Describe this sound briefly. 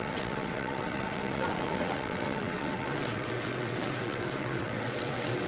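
Steady sizzling and hiss at a takoyaki stall's griddle, under a low steady hum, with a few faint clicks.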